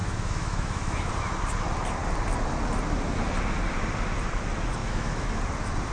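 Steady rumble of city road traffic from a nearby avenue.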